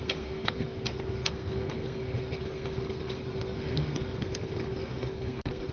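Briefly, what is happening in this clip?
Fine-tip pen scratching over paper as a plastic Spirograph wheel is rolled around its toothed ring, with many small, sharp plastic clicks.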